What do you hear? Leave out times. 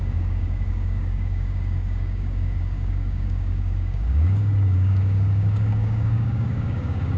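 1969 Chevrolet Corvette C3's V8, heard from inside the cabin while driving.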